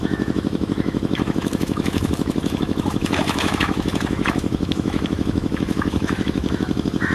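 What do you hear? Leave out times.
Water sloshing and splashing as a bamboo-and-mesh prawn trap is handled and lifted out of pond water, over a steady low hum, with birds calling now and then.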